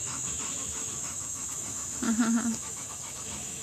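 Heavily pregnant Rottweiler panting in quick, even breaths. About two seconds in there is a brief, louder pitched sound that wavers slightly.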